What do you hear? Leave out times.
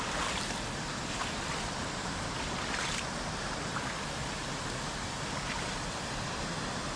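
Steady rushing noise, heaviest in the low end.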